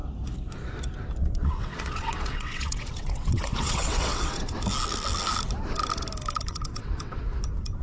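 Spinning reel clicking and whirring while fighting a large wels catfish. The fish splashes at the surface about three and a half seconds in.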